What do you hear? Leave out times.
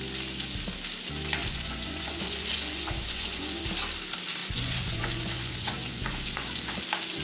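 Pork belly pieces sizzling and frying in sesame oil in a nonstick frying pan, stirred with a wooden spoon that clicks and scrapes now and then.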